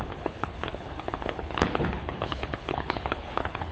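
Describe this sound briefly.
Aerial fireworks going off in quick succession: a steady run of bangs and crackles.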